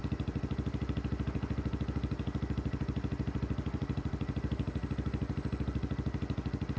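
Honda MSX125 Grom's single-cylinder four-stroke engine idling through a Scorpion slip-on exhaust, a steady, even beat of about a dozen exhaust pulses a second with no revving.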